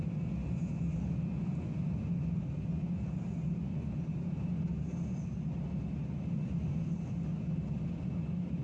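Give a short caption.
Taiwan High Speed Rail 700T bullet train running at speed, heard inside the passenger cabin: a loud, steady low rumble with a faint steady high whine above it.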